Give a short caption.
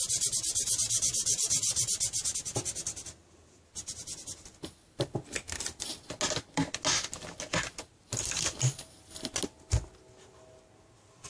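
Felt-tip marker colouring in on paper.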